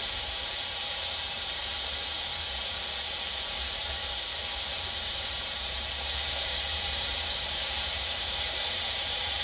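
Steady radio static hiss from an airband receiver between air traffic control transmissions, with a low hum underneath.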